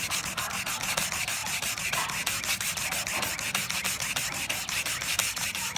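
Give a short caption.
Coarse 80-grit sandpaper rubbed by hand back and forth over a vinyl (PVC) patio door sill in quick, even strokes, grinding down a deep scratch.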